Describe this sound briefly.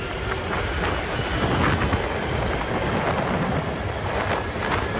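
Motor scooter riding through town traffic: steady wind rush on the microphone over the scooter's engine and passing vehicles.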